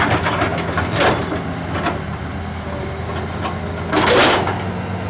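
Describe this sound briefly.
Hitachi Zaxis 200 excavator's diesel engine running steadily under load, with about ten loud, sudden scrapes and clanks as the steel bucket digs into and drags through dirt and rubble.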